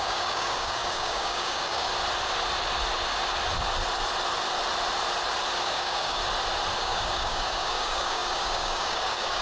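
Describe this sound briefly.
Electric heat gun running steadily, its fan blowing hot air in an even rush with a faint steady hum, while it melts an HDPE welding rod into the seam.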